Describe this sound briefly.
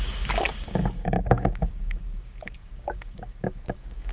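Low rumbling wind and handling knocks on a GoPro in its waterproof housing.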